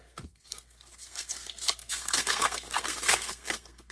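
Foil trading-card pack wrapper being torn open by hand: a quiet rustle, then a dense run of crinkling and tearing from about one and a half seconds in.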